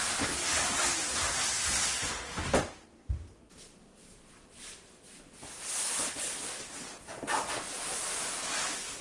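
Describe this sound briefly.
Handling noises from stacked plastic storage drawers and a fabric storage case being moved: stretches of rustling and scraping, with many short knocks and clicks.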